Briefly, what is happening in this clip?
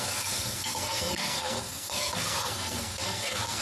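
Beef curry sizzling in a metal pot while a ladle stirs and scrapes through it in irregular strokes.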